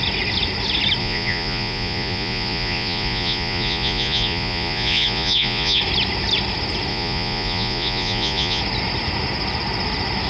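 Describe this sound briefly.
Steady high-pitched drone of insects.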